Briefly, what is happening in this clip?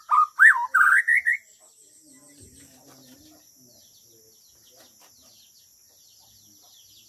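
Bornean white-rumped shama singing clear whistled phrases of quick rising and falling notes, in two spells.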